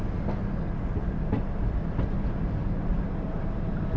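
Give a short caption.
Passenger train running: a continuous low rumble of wheels and carriage with scattered clicks and knocks.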